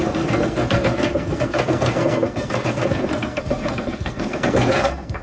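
Homemade electric-motor branch chopper cutting a pole into short firewood pieces: a fast, even clatter of chopping strokes over the motor's steady hum. The clatter drops away sharply about five seconds in.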